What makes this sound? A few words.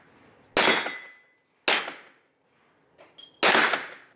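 pistol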